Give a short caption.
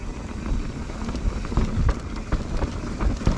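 Mountain bike riding down a dirt trail: tyres rumbling and crunching over the ground, with frequent rattling knocks from the bike as it hits bumps.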